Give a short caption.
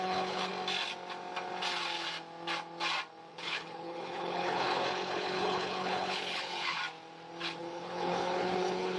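Small chaff cutter (mesin cacah) driven by an electric motor through a V-belt, running while leafy branches are fed in and shredded. A steady motor hum with coarse chopping noise on top.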